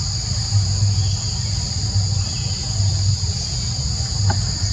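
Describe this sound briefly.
Steady high-pitched chirring of forest insects, two unbroken tones running together, over a low background rumble.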